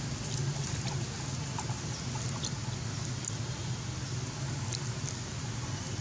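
Steady low rumble of background noise, with a few faint ticks scattered through it.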